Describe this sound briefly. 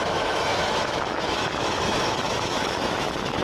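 Boeing 737-800's CFM56-7B turbofan engines at taxi power as the jet rolls close by: a loud steady jet rush with a high whine that slowly falls in pitch.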